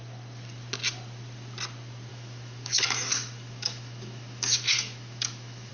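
Short clicks and rustles of thin insulated wires being handled and twisted together by hand: two pairs of UTP network-cable wire. A cluster of louder clicks comes about three seconds in and another around five seconds, over a steady low hum.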